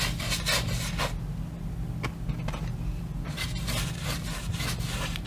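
Paintbrush strokes on a stretched canvas: a series of short, irregular scratchy rubs as acrylic paint is brushed on.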